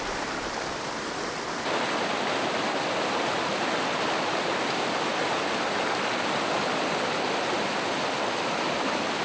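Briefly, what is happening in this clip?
River rapids: fast water rushing over rocks as a steady, dense noise.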